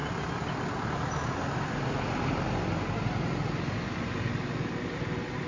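Steady rumble of a road vehicle's engine going by, swelling a little in the middle and easing off near the end.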